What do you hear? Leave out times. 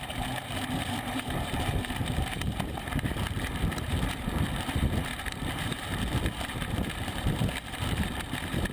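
Wind buffeting the microphone of a bicycle-mounted camera at racing speed, about 22 mph, over the rumble of tyres on a concrete road.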